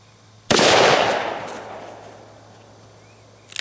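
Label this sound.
revolver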